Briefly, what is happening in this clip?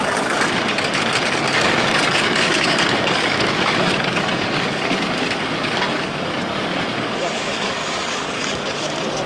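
Emergency vehicles' diesel engines idling and running, with voices in the background; the sound shifts at several cuts.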